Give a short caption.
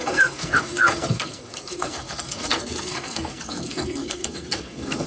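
Domestic fancy pigeons cooing over and over in a loft, several birds calling at once.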